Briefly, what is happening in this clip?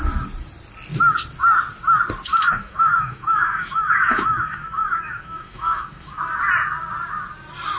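Birds calling over and over in crow-like caws, along with a steady high-pitched drone that shifts in pitch a few times.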